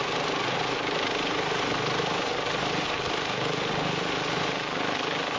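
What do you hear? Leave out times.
Rescue helicopter hovering while its hoist winches a person aboard: steady rotor and turbine noise that holds at an even level throughout.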